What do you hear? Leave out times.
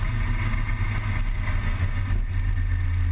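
Motorcycle engine running at a steady cruise with heavy wind rush over the onboard microphone.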